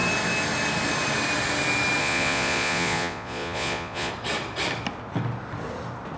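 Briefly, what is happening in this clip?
Cordless drill with a Phillips bit driving a stainless steel screw through a diamond plate kick panel.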